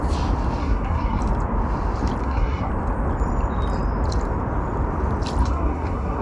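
Wind buffeting the microphone as a steady low rumble, with faint small splashes and knocks as a hooked common carp swirls at the surface and is drawn toward a landing net.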